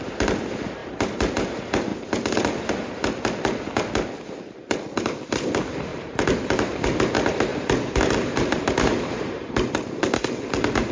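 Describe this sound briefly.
Fireworks display going off in a dense, unbroken barrage of bangs and crackling as aerial shells burst.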